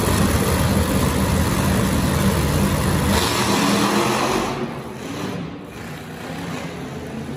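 Monster truck engines running loud and revving, then dropping off sharply about four and a half seconds in to a lower running level.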